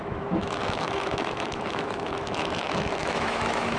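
Clear plastic saree cover crinkling and rustling with many small crackles as a folded saree is handled and slid out of it.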